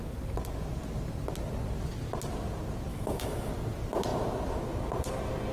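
About ten short, sharp clicks at irregular intervals, several in close pairs, louder around the middle, over a faint low rumble.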